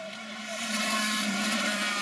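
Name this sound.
kart engine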